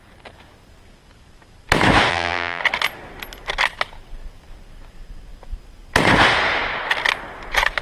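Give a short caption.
K98k Mauser bolt-action rifle firing 8mm Mauser military surplus rounds.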